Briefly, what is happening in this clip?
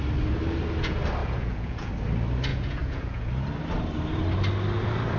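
Toyota Hilux Surf's engine revving up and down hard as the 4x4 is driven through an off-road course, with a few sharp knocks along the way.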